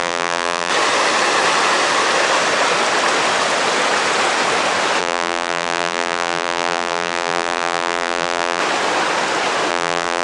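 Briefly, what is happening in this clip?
Kiryu River water rushing and splashing steadily over a low concrete weir below the dam.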